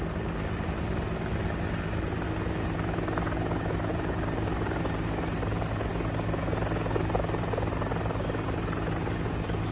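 Rescue helicopter in flight: a steady rotor and engine drone with a low, even hum.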